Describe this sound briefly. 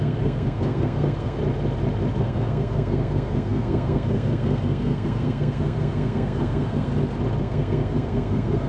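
Sailing yacht's auxiliary inboard diesel engine running steadily under way, with a fast low throb. It is running slightly rough.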